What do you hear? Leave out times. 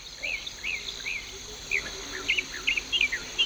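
Savanna nature ambience: a bird chirping in a run of short, quick notes over a steady, high-pitched insect drone.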